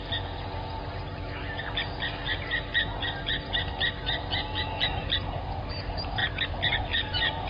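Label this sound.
lapwing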